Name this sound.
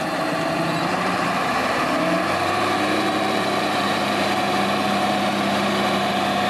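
dump truck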